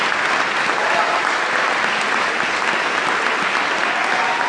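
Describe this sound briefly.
Audience applauding, dense continuous clapping with a few voices calling out over it.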